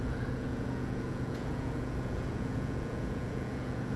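R46 subway car standing at a station platform, its onboard equipment running with a steady low hum.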